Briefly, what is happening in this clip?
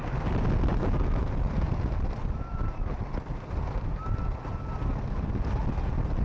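Wind rushing over the microphone and the low rumble of a wooden roller coaster train running on its track at speed. Riders let out several held screams over it.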